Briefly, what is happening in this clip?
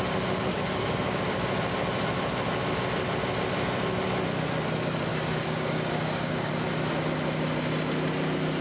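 A truck engine running steadily under a tableau float, its low hum drifting slowly in pitch.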